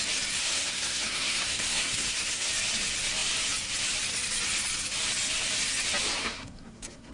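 Angle grinder with a flap disc grinding a welded metal sculpture piece: a steady hiss of abrasive on metal. It stops about six and a half seconds in.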